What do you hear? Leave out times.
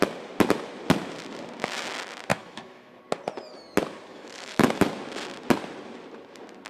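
Aerial fireworks display.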